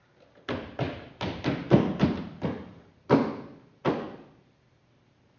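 A quick, irregular run of about ten loud thuds over three and a half seconds, each ringing out briefly in the hall.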